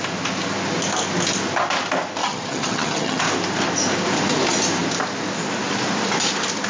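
Small metal cups clinking and clattering as they are handled and set down into a plastic tub, a string of sharp clinks at irregular intervals.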